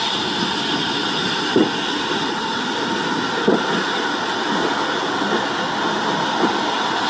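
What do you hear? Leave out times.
Steady hiss of steam from GWR 2-6-2T prairie tank locomotive 4555 standing at the platform, with a few sharp clicks.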